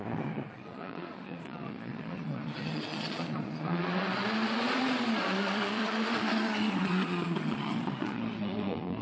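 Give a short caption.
Competition car engine driven hard around a tight course.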